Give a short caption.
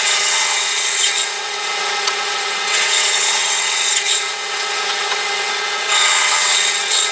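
Short stretches of rubbing and scraping on wood, broken by abrupt cuts.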